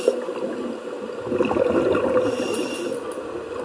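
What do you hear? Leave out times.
A scuba diver breathing through a regulator underwater.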